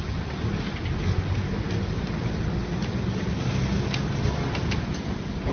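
Heritage streetcar rolling along its track, heard from aboard: a steady low rumble from the wheels and running gear, with a few sharp clicks, the loudest near the end.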